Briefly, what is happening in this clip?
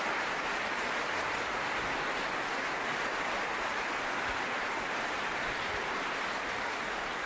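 Concert hall audience applauding steadily after a choral and orchestral performance.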